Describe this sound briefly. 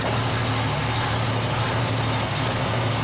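Ford 200 straight-six engine with Sniper EFI idling steadily with a slight burble, while the intake area is sprayed to find a vacuum leak.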